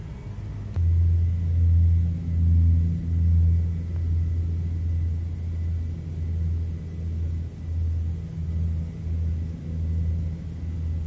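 Low rumble of a jet airliner on approach with gear down, heard from a distance, swelling and fading in slow pulses. It starts abruptly about half a second in.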